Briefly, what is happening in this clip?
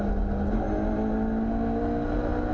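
Rally car engine heard from inside the cockpit, revving hard and repeatedly climbing in pitch and dropping back through gear changes.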